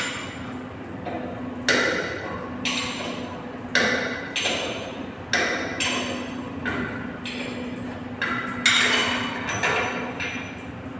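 Metal tools striking and clanking against metal pipework and a valve during a gate valve replacement: about nine sharp metallic knocks at uneven intervals of one to two seconds, each ringing briefly, stopping near the end. A steady low hum runs underneath.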